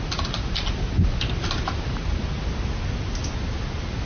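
Computer keyboard keys tapped in a quick run of several keystrokes over the first two seconds, then a couple of single clicks near the end.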